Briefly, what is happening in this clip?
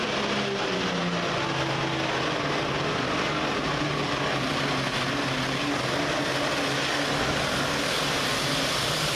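A 9,200 lb super farm class pulling tractor's turbocharged diesel engine running flat out as it drags the weight-transfer sled down the track.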